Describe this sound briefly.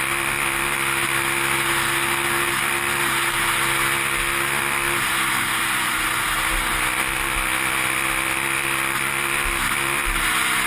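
Yamaha TTR 230's air-cooled single-cylinder four-stroke engine running at a steady cruising speed.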